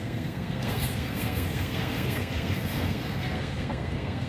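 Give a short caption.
Shinkansen bullet train running at speed, heard inside the passenger cabin.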